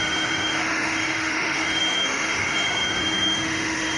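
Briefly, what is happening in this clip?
Electric air pump running steadily as it inflates an inflatable vinyl pool, a continuous rush of air over a steady motor hum and whine.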